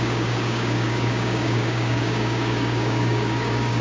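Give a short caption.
Ruwac FA2000 dust collector's electric motor and centrifugal blower running steadily: a loud, even rush of air over a low hum, with a faint thin whine above it.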